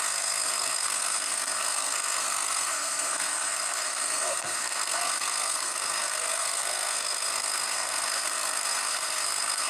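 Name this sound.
tow hook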